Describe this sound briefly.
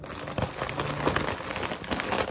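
Plastic bouquet wrapping crinkling and tearing as it is pulled off a bunch of flowers.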